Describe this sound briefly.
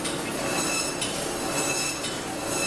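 Overhead poultry shackle conveyor and automatic cut-up machinery running: steady metallic clattering with regular clicks and a high steady whine.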